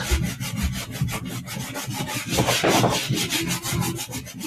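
Stick of chalk scribbled on a tuff tray in quick back-and-forth strokes, a steady dry rubbing scratch.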